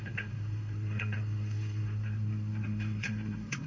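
Metal clutch parts of a Massey Ferguson 165 two-stage pressure plate clicking and clinking together as the pressure plate cover is fitted over the release levers: a few sharp clicks, at the start, about a second in and twice near the end. A steady low hum runs underneath.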